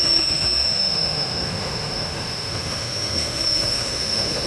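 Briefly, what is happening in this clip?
A diesel-hauled passenger train passes on a curve.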